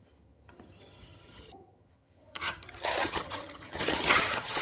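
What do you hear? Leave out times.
Tissue paper and cardboard packing rustling and crinkling as a boxed black metal wire lamp shade is unpacked by hand, with light clinks of the metal parts.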